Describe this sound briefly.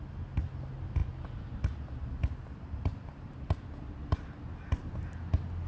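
Soccer ball being juggled.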